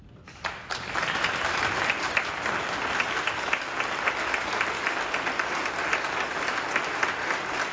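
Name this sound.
applause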